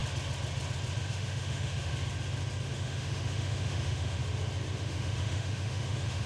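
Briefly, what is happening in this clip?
Diesel-electric freight locomotive hauling a train slowly toward the listener: a deep steady engine rumble that grows gradually louder as it nears, with a steady higher whine over it.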